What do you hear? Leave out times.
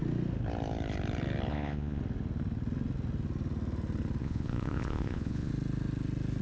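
Snow bike engine running and revving up and down while riding through deep powder.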